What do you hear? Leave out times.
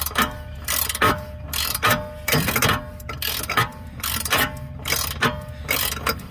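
3/8-inch drive ratchet wrench, extended with a cheater pipe, clicking as it is worked back and forth on the nut of a homemade all-thread bushing press, slowly pressing a suspension bushing.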